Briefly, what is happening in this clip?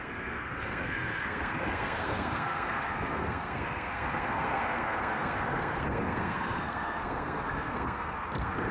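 Road traffic noise and wind on the microphone, heard from a moving bicycle.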